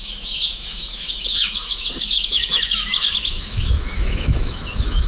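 Small birds chirping in quick high notes, then from a bit past halfway a steady high insect trill takes over, with low rumbles underneath.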